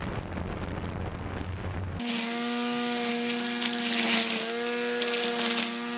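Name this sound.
string trimmer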